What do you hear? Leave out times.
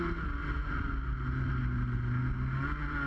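Rotax Max 125cc single-cylinder two-stroke kart engine at racing speed, its pitch climbing and dropping over and over as the kart accelerates and slows for corners.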